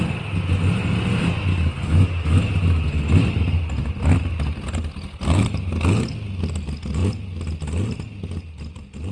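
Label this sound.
car engine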